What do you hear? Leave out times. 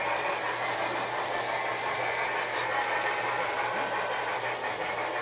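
Model railroad freight cars rolling along the track across a trestle.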